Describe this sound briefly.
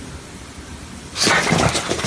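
A pug making short excited vocal sounds at a toy.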